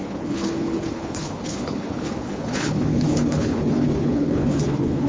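Palette knife mixing thick paint on a plastic palette and working it over a stencil: faint, soft squishing with a few light clicks and scrapes. A low steady hum sits underneath, a little louder from about halfway.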